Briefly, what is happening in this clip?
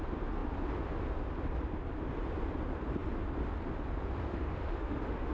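Steady rumble of a car driving along: tyre and road noise with the engine, deepest in a low drone.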